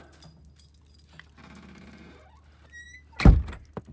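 A door squeaking briefly about three seconds in, then a loud thump as it shuts.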